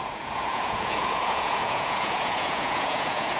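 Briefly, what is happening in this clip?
A train passing on a curve.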